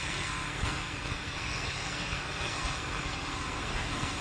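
Steady outdoor noise, an even hiss over an uneven low rumble, with a single short bump about half a second in.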